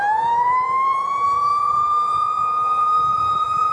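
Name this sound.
siren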